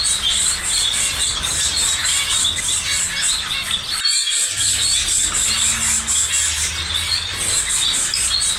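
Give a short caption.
Bird and insect ambience: birds chirping over a dense, pulsing insect chorus.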